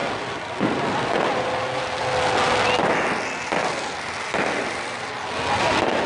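Fireworks going off, with sharp bangs at irregular gaps of about a second, about eight in all, over a dense rushing noise that swells and fades between them.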